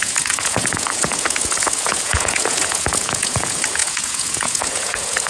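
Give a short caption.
Hail falling and striking close by: a dense, irregular patter of sharp clicks over a steady hiss.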